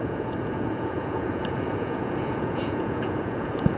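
Steady running noise of a moving passenger train heard from inside the carriage, with a few faint ticks and one short knock near the end.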